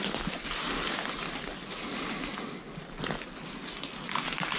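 Footsteps and rustling of people pushing through bush undergrowth, with a few sharp snaps: two just after the start, one past the middle and several near the end.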